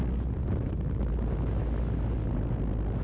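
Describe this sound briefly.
Skydiving freefall wind rushing and buffeting hard on the camera microphone: a loud, steady rumble.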